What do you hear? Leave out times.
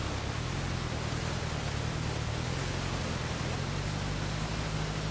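Off-road Jeep YJ and Chevy Blazer engines idling, a steady low hum under a loud, even rushing noise.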